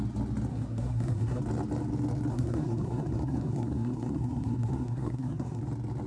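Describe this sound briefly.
2004 SVT Mustang Cobra's supercharged 4.6-litre V8.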